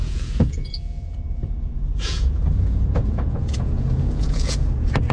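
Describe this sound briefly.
A car driving, heard from inside the cabin: a steady low engine and road rumble, with scattered sharp clicks and knocks and a couple of short hisses.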